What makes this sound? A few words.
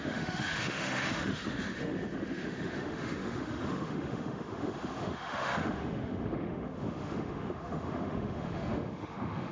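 paramotor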